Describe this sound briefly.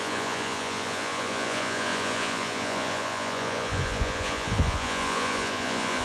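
Hand-held hair dryer blowing steadily during a blow-dry.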